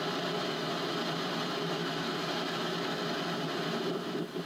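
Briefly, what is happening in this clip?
Ocean surf as a steady, even rushing roar, with no single breaking wave standing out.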